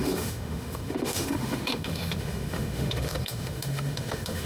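Honda TMX 125 Alpha's single-cylinder four-stroke engine idling steadily. Over it come irregular clicks and taps as the headlight lens and chrome rim are handled and fitted with a screwdriver.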